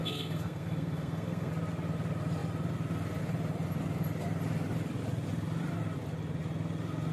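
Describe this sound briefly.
Street traffic on a town road: a steady low engine drone from cars and motorcycles.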